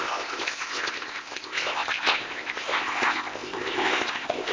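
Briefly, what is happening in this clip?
Steady rush of a shallow river's flowing water, with intermittent rustling as a wet cast net is shaken and handled.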